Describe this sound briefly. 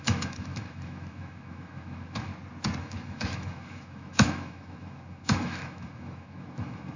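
Computer keyboard being typed on: irregular runs of key clicks with short pauses between words.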